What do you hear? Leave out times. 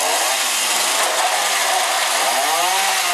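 Black Max gas chainsaw running, its two-stroke engine revving up and dropping back a few times.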